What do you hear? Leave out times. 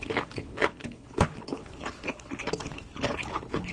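Close-miked chewing of steamed clam and shellfish meat, with frequent sharp clicks from metal tongs and shells being handled.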